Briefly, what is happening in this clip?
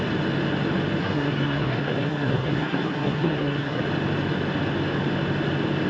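LS MT573 tractor's diesel engine idling steadily, a constant hum that does not change in pitch.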